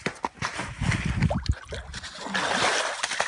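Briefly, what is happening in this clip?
Ice swimmers gasping and breathing hard in near-freezing water, with water splashing and sloshing in the hole cut in the lake ice.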